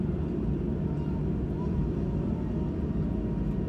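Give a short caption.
Airliner cabin noise while taxiing after landing: the jet engines run at low thrust as a steady low rumble with a constant hum, which grows a little stronger in the later part.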